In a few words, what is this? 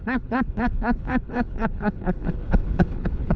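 laughter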